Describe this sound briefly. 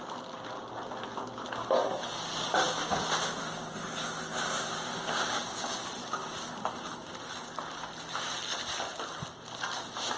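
Plastic bags crinkling and rustling close to the microphone as they are handled, with sharp crackles throughout.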